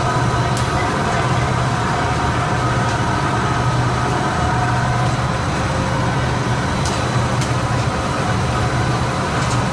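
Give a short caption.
Textile stenter frame running steadily, with its drive motors and fans making a constant mechanical hum over a low drone. A few faint clicks come through now and then.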